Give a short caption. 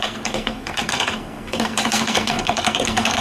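Typing on an HHKB Professional 2 with Topre switches, the keyboard resting on a desk mat.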